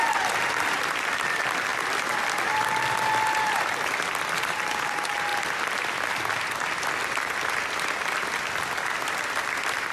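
Audience applauding steadily, a dense crackle of many hands clapping, with a few long held calls rising over it in the first half.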